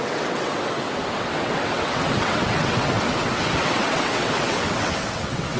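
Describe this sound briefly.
Small waves breaking and washing at the shoreline, mixed with a breeze buffeting the microphone.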